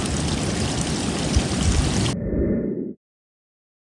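Pond water sloshing and splashing around a hand net being worked through a shallow garden pond, over wind buffeting the microphone. The sound cuts off abruptly about three seconds in.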